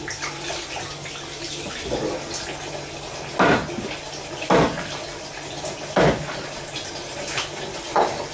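A large kitchen knife chopping through a fish onto a wooden chopping board: three heavy chops a second or so apart, then two lighter knocks near the end. Faint water splashing at the sink underneath.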